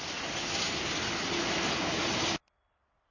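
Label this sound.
train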